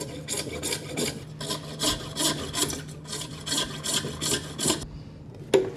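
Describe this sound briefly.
Coping saw cutting walrus ivory held in a vise.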